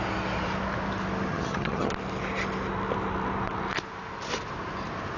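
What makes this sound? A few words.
ambient noise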